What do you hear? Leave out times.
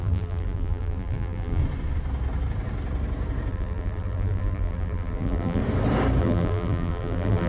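2016 DAF LF210 truck's four-cylinder diesel engine idling, heard from inside the cab.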